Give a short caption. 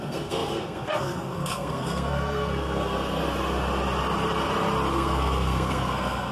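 A motor vehicle passing by.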